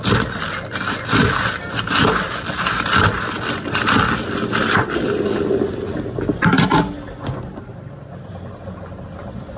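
Knife chopping fresh spinach on a wooden board: sharp knocks of the blade on the wood about once a second, with the crisp sound of leaves and stems being cut between them, ending in a quick double knock. The sound then dies down for the last few seconds.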